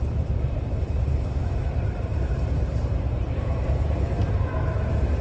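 Steady low rumble of a large indoor sports hall, with faint, distant voices of players on the pitch about two-thirds of the way in.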